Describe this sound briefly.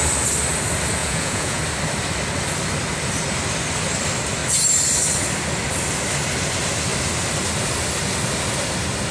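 Freight train wagons rolling past at close range: a steady rumble and rattle of wheels on the rails. Brief high-pitched wheel squeals break through several times.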